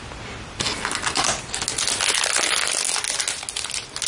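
Foil wrapper of a hockey card pack crinkling as it is torn open and handled, a dense run of crackles starting about a second in.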